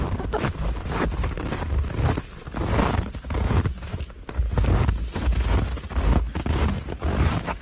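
Wind buffeting the microphone in heavy, gusting rumbles, over footsteps crunching down snow-covered steps at a walking pace.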